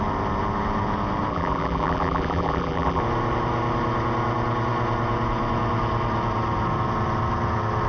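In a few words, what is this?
paramotor engine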